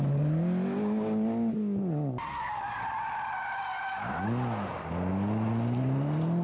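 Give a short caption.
Rally car engines revving hard as the cars pass one after another on a loose gravel stage, the pitch climbing and dropping again and again with throttle lifts and gear changes, over the noise of tyres sliding on gravel. The sound changes abruptly several times as one car gives way to the next.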